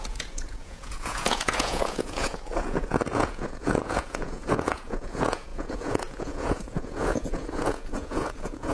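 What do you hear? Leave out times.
Shaved ice being chewed and crunched in the mouth.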